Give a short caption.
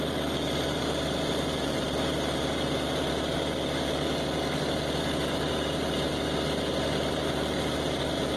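Engine driving a pressure pump, running steadily at about half throttle under an automatic pressure controller as the pump works up toward its target pressure.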